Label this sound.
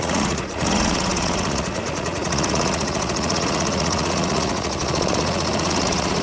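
sewing machine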